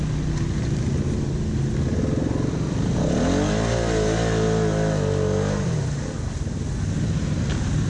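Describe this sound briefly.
Honda Rubicon ATV's single-cylinder engine running under way, revving up and easing off again several times as the quad works along a rough, muddy trail.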